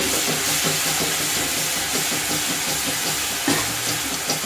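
Ginger, green chilli and garlic paste sizzling and crackling in hot oil in a wok while a metal ladle stirs it. The paste is being sautéed.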